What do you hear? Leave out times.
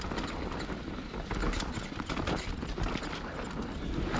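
Scott Gambler downhill mountain bike rattling and clattering as it rolls fast over dirt and rock slabs.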